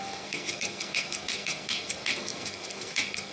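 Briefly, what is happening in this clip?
A Steincookware Neo Blade stainless-steel knife tapping repeatedly on a plastic cutting board while mincing garlic and shallots.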